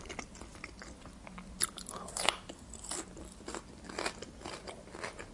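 Close-up chewing of a mouthful of raw bell pepper, with irregular crisp crunches, the loudest about one and a half seconds in and again near the end.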